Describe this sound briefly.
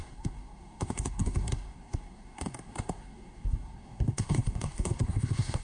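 Computer keyboard typing: keystrokes tapped in irregular bursts with short pauses between them.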